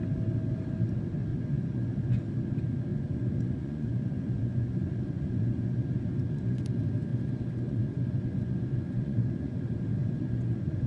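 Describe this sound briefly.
Cabin noise inside a Boeing 767-400ER on approach: the steady roar of its General Electric CF6 turbofans and the airflow, with a thin steady high whine.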